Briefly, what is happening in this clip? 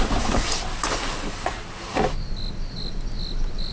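Knocks, clicks and rustling of someone climbing up through a camper's roof hatch.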